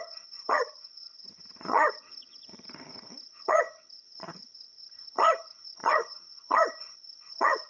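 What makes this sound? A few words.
dog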